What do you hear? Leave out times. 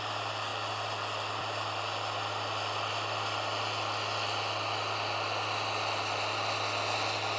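New Holland TM155 tractor's six-cylinder diesel engine running steadily under load while pulling a plough through the soil, growing steadily louder as the tractor draws closer.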